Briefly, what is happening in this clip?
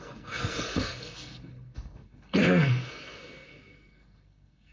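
A man breathing hard and noisily in and out through the mouth as the chili burn from the hot chip sets in.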